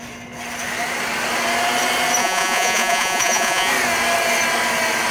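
Electric drill spinning a spring-loaded stone cylinder hone inside a cast-iron cylinder bore of a Jeep 4.0L engine block, the stones grinding against the bore wall with a steady whine and hiss. It starts about a third of half a second in and comes up to full speed over the next second.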